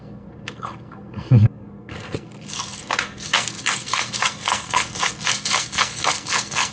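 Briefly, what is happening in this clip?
Disposable black-pepper grinder being twisted by hand over fish fillets, grinding peppercorns.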